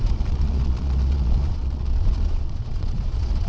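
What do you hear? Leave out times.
Inside the cabin of a BMW M140i driving on a wet road: steady hiss of tyres on water and rain on the windscreen, over a low drone from its turbocharged straight-six that swells and eases now and then.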